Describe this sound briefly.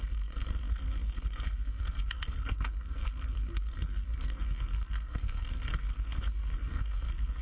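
Wind rumbling on an action camera's microphone, mixed with the rattle of mountain-bike tyres on a dirt and gravel singletrack during a fast descent.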